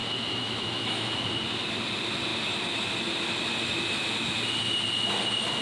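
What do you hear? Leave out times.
New York City Subway R160A train pulling into an underground station and coming to a stop.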